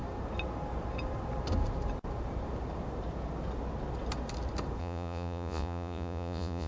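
Scattered light clicks and ticks from birds at a seed feeder tray, over a steady low hum and hiss; a slightly louder rustle about one and a half seconds in.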